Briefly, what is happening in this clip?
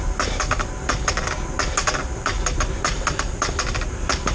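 Footsteps going down a stairway and onto a concrete platform.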